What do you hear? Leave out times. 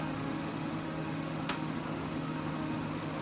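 JCB 3DX backhoe loader's diesel engine running steadily while its backhoe arm digs soil.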